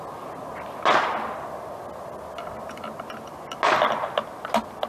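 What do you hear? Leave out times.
Rifle shots at a shooting range.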